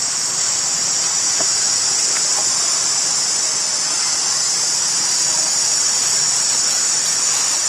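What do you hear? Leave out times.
A steady, high-pitched insect chorus that does not let up, with a few faint short chirps and ticks over it.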